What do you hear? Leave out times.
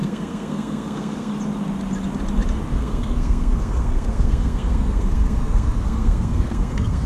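Outdoor marsh ambience.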